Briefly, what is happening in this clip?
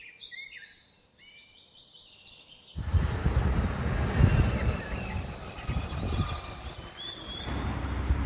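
Small birds chirping.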